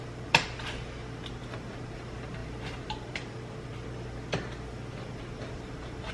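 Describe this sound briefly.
Rolling pizza cutter slicing crisp naan flatbread pizza on a wooden cutting board: scattered crunches and clicks as the crust breaks.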